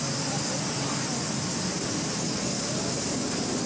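Steady outdoor background noise, a constant even hiss with no distinct events.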